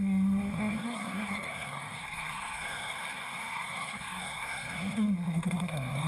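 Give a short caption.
Honda CBR 1000's four-cylinder engine heard on board at full track pace, its note holding, climbing and dropping with throttle and gear changes.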